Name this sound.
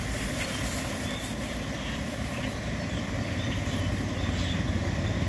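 vehicle engine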